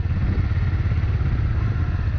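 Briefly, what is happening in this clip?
Suzuki Intruder VS800's V-twin engine running steadily at low road speed, heard from on the bike, with a few short knocks.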